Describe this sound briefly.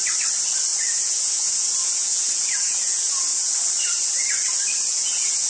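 Steady high-pitched chorus of insects, with short bird chirps and calls scattered throughout.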